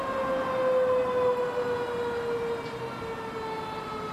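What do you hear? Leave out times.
Fire engine's siren wailing.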